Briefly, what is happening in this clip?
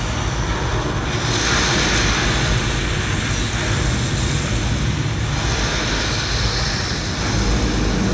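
Recorded roar of a Saturn V launch played loud through a theatre sound system: a continuous deep rumble, heaviest in the low bass, carrying on after liftoff.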